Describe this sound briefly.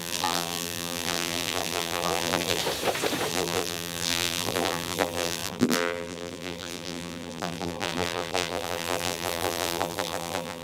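Food-preparation sounds in a sundae kitchen: liquid sloshing and utensils and pots clattering.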